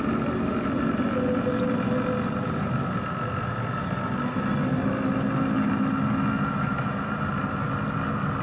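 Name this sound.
model locomotive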